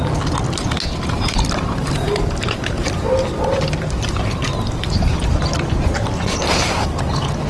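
A dog chewing and biting food close to the microphone: scattered crunching clicks of teeth, with one sharp click about half a second in.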